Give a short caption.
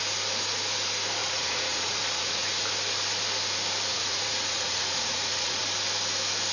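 Small gas-fired 3-inch model steam boiler hissing steadily as it comes up to pressure, with nothing sudden over it.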